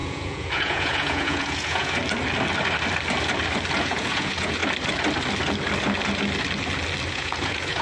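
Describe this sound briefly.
An excavator's diesel engine runs steadily while its bucket pours sand and stones through a steel grate screen into a dump truck bed, the material rushing and rattling onto the metal.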